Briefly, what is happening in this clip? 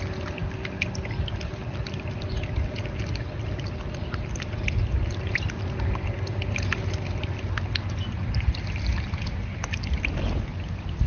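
Water of a small birdbath fountain trickling and bubbling over rocks, with splashes from small birds bathing.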